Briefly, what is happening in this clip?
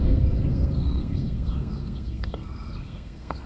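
Birds chirping over a low, steady outdoor rumble, with a few faint clicks.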